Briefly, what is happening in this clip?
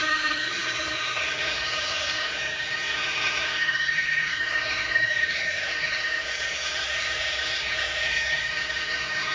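Thunder Tiger 30 nitro RC helicopter flying: its two-stroke glow engine and rotor head running with a steady high-pitched whine. The higher overtones waver and sweep up and down as the helicopter moves about.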